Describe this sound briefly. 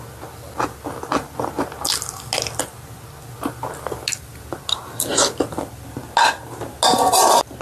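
Close-up chewing of stir-fried instant noodles with cabbage and carrot, with a crunch now and then.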